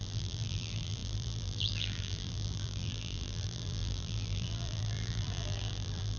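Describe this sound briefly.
Summer outdoor ambience: a steady high insect drone, with a few short bird chirps.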